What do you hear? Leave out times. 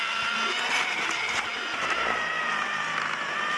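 Small electric motor of a battery-powered Lego Duplo toy train running along plastic Duplo track, a steady whine that wavers up and down in pitch, with a few clicks.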